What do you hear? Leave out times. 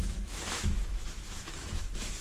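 Plastic mailer bag crinkling and rustling as it is torn open and its plastic-wrapped contents are pulled out, with several sharp crackles and handling bumps.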